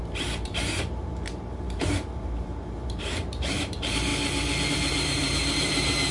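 Cordless drill boring a hole in steel at a steel bracket on an ammo can, the spot oiled with a drop of oil: a few short bursts of the drill to start the hole, then a steady run of the motor from about halfway through.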